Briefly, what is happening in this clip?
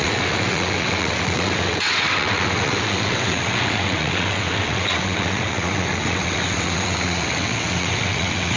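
Outdoor city ambience: a steady low hum under an even hiss, with three brief louder swells of hiss.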